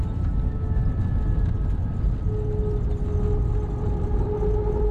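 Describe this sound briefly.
Airbus A320 on its landing rollout, heard from inside the cabin: a loud, steady low rumble of the engines and the wheels on the runway.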